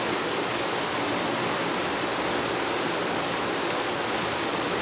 Königsheide, Südostallee, Berlin - ground water treatment plant
close up of the ground water treatment plant (Grundwasseraufbereitungsanlage) in Königsheide forest. Since a few years ground water quality gets worse because of the contamination of former industrial plants in surrounding areas. Extensive prevention infrastructure has been installed and must be operated permanently.
(Tascam DR-100 MKIII, Superlux SL502 ORTF)
Berlin, Germany